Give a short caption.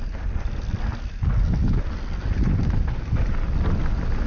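Wind buffeting the camera microphone during a fast mountain-bike descent on a dirt trail, with the tyres rumbling over the ground in surges and several sharp knocks and rattles from the bike over bumps.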